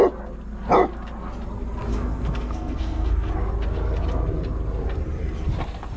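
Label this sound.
dog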